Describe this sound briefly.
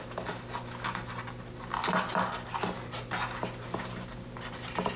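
Hands handling and pressing cardstock: scattered paper rustles, scrapes and light taps.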